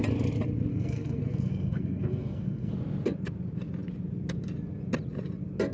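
Powertrac Euro 50 tractor's diesel engine idling steadily, with a hoe digging into gravelly soil beside the wheel: a few sharp strikes and scrapes from about three seconds in, two close together near the end.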